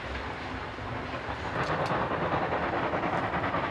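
Steam locomotive 50 307 hauling a freight train at speed, its wheels clattering over the rail joints under a steady rumble that grows louder about a second in.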